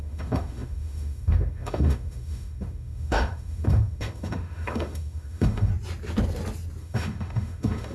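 A string of irregular knocks and thumps on wood, about a dozen over several seconds, the loudest pair a little past the middle, over a steady low rumble.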